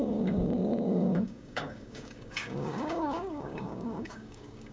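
Domestic cat making moaning growl-yowls while eating wet food from a tin can, a possessive noise over its food. One long call rises and falls in the first second and a half, and a shorter wavering call comes about three seconds in, with small sharp clicks of eating from the tin between.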